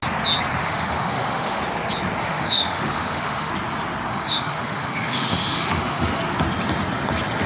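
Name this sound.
animal call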